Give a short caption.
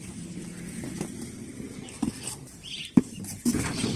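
Blue plastic crate knocking and rustling as it is carried and lifted, with a few sharp clicks.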